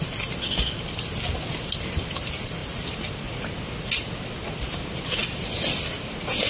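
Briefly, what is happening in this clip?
Evening insect chorus: a steady high-pitched trill with short chirps repeating in threes and fours, and scattered sharp clicks.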